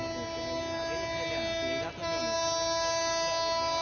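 Electric locomotive's horn blown in one long, steady note as the train approaches, with a brief break about two seconds in, after which it sounds a little louder.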